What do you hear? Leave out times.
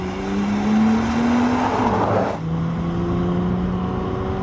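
2025 Audi SQ5's turbocharged V6 engine pulling hard, its note climbing and dropping back at each upshift, with stretches of steady cruising between. The sound breaks off abruptly a few times.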